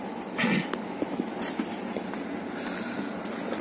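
Hands handling and patting folded chiffon sarees on a table: soft fabric rustling with scattered light taps, and one brief louder rustle about half a second in.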